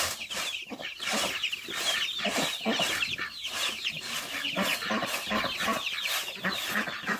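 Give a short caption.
A flock of chickens clucking and peeping, many high calls overlapping without a break.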